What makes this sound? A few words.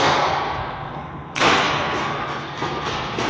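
badminton racket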